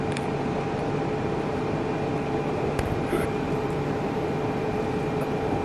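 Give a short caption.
A steady machine-like drone with hiss and two held tones.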